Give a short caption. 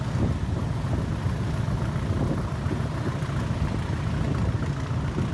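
Diesel locomotive's engine running steadily under power as it hauls the train, heard from an open coach window with the steady noise of the moving train.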